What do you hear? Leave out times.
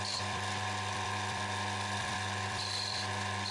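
Small lathe running with a steady motor hum while a hand-held turning tool cuts a small wooden spike, giving repeated short scraping bursts of wood being cut.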